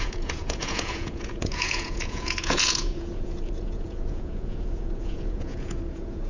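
Small decorative gravel poured from a plastic scoop into a plant pot, the little stones trickling and clicking against each other. The pour is loudest between about one and a half and two and a half seconds in, followed by scattered light clicks of single pebbles.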